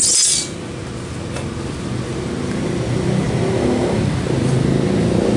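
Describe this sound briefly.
Milwaukee M12 cordless compact band saw's blade cutting through a hollow square steel tube.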